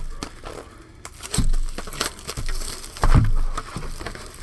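Plastic wrapping crinkling and tearing as a trading card box is handled and opened, with two dull thumps, one about one and a half seconds in and a louder one a little past three seconds.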